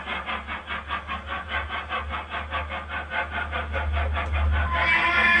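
A model train running on the layout, with an even beat of about four to five pulses a second over a low hum that grows louder toward the end. A brighter, higher tone joins about four and a half seconds in.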